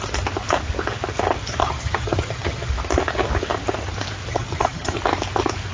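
Light rain pattering: irregular drops tapping close by and on the pond surface, several a second and of uneven strength.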